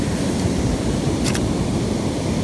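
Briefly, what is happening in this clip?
Steady wind rushing over the microphone, a low, even rumble, with a few faint clicks from plastic toys being handled.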